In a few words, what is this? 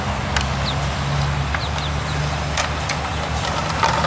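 truck engine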